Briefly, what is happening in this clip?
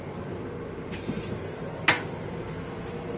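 Metro-North M7 railcar toilet flush cycle.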